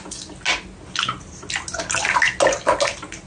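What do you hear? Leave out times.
Spatula stirring a thin mix of warm water, sugar and instant yeast in a stainless steel bowl: faint, irregular swishes and scrapes of liquid against the metal.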